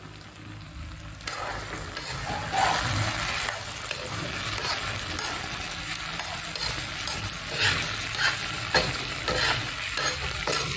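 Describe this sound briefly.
Beef pieces sizzling in oil on a tawa (flat iron griddle), a steady frying hiss.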